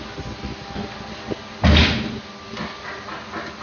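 A single dull thump just before halfway, then faint short scratchy strokes of a felt-tip marker writing on a whiteboard.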